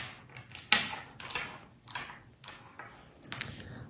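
Small tumbled crystal stones being set down one at a time on a wooden table, each one a sharp click. There are about six clicks, roughly every half second to second.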